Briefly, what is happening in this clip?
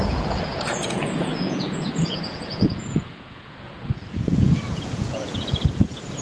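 Wind rumbling on the microphone outdoors.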